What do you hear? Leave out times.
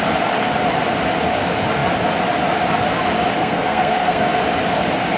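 EN78 electric multiple unit running into the station and slowing, with steady rolling noise and a motor whine that falls in pitch as it brakes.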